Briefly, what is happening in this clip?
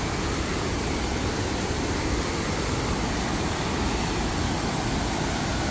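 Steady rush of a waterfall on a river in flood after heavy rain.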